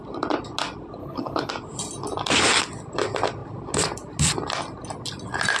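Slate pencil being bitten and chewed: a run of irregular, crisp crunches, with one longer grinding crunch about two seconds in.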